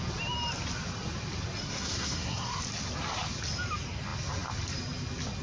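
Short animal calls: three brief, even-pitched calls in quick succession near the start, then a single upward-gliding call about two seconds in, with a few faint clicks and rustles.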